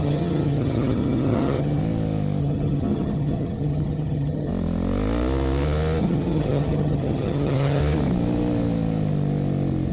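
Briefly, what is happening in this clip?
Motorcycle engine running hard under a rider off-road, its pitch rising and falling again and again as the throttle is opened and closed, with a few sharp knocks from the rough track.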